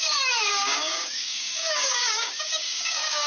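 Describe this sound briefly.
Chicago Electric angle grinder with a cut-off wheel cutting through car body sheet steel. Its whine sags and recovers in pitch over and over as the disc bites and is eased off.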